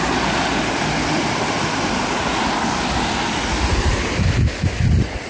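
Steady rushing of water from a mountain valley stream. About four to four and a half seconds in, a few low gusts of wind buffet the microphone, and then the rushing grows fainter.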